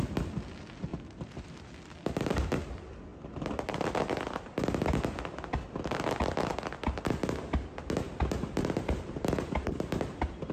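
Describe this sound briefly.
Fireworks display.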